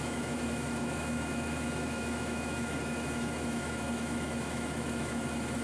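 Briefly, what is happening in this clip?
Steady mechanical hum with constant tones.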